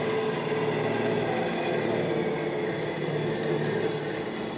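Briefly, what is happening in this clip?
Semi-hydraulic metal-cutting band saw running and cutting through a steel pipe under flowing coolant: a steady machine sound.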